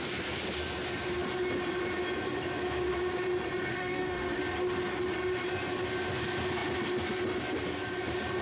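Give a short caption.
Covered hopper cars of a freight train rolling past close by: steady wheel-on-rail rumble and rattle, with a steady whining tone held over it throughout.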